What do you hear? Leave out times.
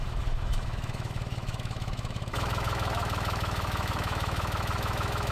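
Ford farm tractor engine idling with a steady low running.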